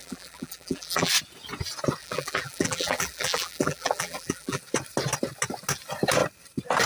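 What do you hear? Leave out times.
A wooden spatula stirring and scraping maize flour and water in a metal pot, with quick irregular scrapes and knocks against the pot as the mixture thickens into fufu dough.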